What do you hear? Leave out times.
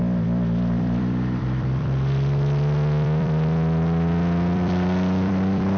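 Car engine accelerating hard through the gears.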